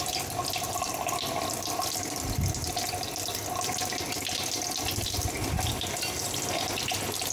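Tap water running over a freshly brazed copper tube and stainless steel plate and splashing into a steel sink, cooling the hot joint. A few soft low thumps sound under the steady splashing.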